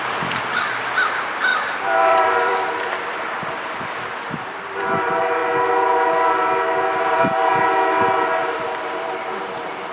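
Diesel locomotive's multi-chime air horn blowing two long blasts, a steady chord of several tones, from a train approaching on the line.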